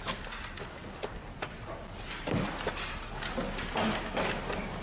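A class packing up and leaving a lecture hall: scattered knocks, clatter and footsteps from students, desks and seats, with a louder thump about two seconds in and another about three and a half seconds in.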